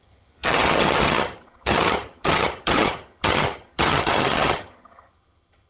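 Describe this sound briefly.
Tippmann .22 LR belt-fed M1919-style machine gun firing full-auto.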